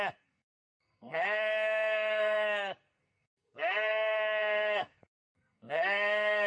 A loud sheep bah
bah, farm, goat, sheep